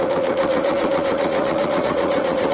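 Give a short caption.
Domestic electric sewing machine running steadily at speed, sewing a zigzag stitch along a fabric edge, with an even hum over a rapid stitching rhythm.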